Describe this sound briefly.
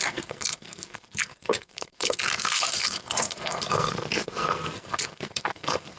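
Crunching and chewing of crisp papad: a dense run of crackling bites with a couple of brief pauses.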